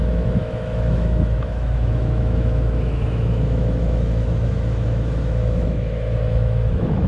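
Engine of a wooden fishing boat running steadily at cruising speed, a low even hum under a rush of wind and water. The sound cuts off abruptly at the end.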